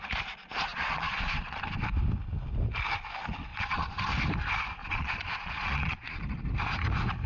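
A cat nosing right up against the camera's microphone: close sniffing and rubbing, with rustling and rumbling contact noise in a rapid string of short bursts.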